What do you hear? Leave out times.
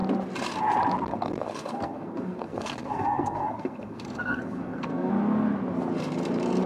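Nissan 370Z's V6 engine heard from inside the cabin, its pitch repeatedly rising and falling as the car is driven hard at low speed through tight turns, with tyres squealing in the corners.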